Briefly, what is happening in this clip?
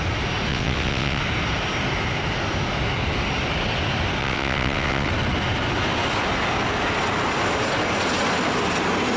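Jet airliner (Boeing 737 type) landing.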